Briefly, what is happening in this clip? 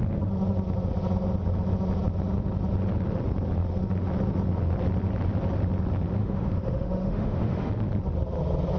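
Blade 350QX quadcopter's electric motors and propellers buzzing steadily, heard from the camera mounted on the drone.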